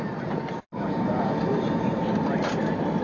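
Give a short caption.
Airliner cabin noise while taxiing on the ground, the jet engines running at low power under a murmur of passengers' voices.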